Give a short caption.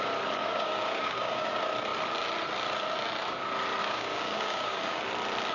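Percussive massage gun running steadily, its motor holding one even whine.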